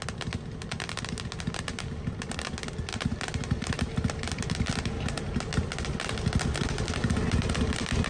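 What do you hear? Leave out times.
Consumer aerial fireworks barrage: a dense, rapid stream of crackling pops and reports.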